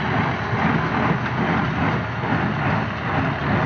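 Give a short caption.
Tractor engine running with a tractor-drawn square baler working behind it, picking up and compressing dry sugarcane leaves in a steady mechanical din of rapid knocking.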